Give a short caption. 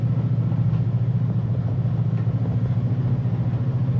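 Class 68 diesel locomotive's Caterpillar V16 engine under full power, loud and heavy.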